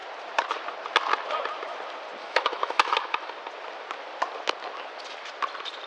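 Frontenis rally: sharp cracks of the rubber ball struck by strung rackets and slapping the frontón wall, at uneven gaps of about a second, ringing briefly off the court walls.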